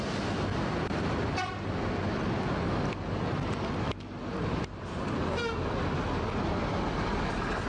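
An intercity coach on the move, its engine and road noise steady, with its horn sounding twice as a short falling run of notes, about one and a half seconds in and again about five and a half seconds in.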